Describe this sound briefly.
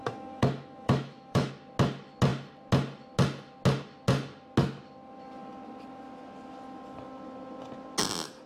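Hammer blows on a sheet-steel motorcycle seat pan, reshaping the metal: sharp metal clanks in two runs.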